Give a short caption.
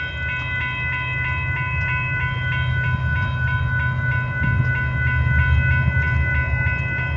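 Railroad grade-crossing warning bell ringing steadily, a set of high ringing tones that keep going.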